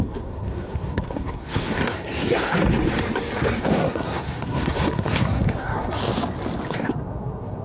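Plastic bags rustling and items knocking as bags and a box are lifted out of a car's trunk, with scattered clicks and thuds; the rustling dies down about six and a half seconds in.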